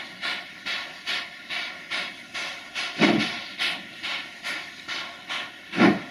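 Exhaust beats of a JS class 2-8-2 steam locomotive working slowly and hard, about two and a half chuffs a second, with the hiss of steam between them and three heavier, deeper beats standing out. The locomotive is struggling to get away from the coal loading point.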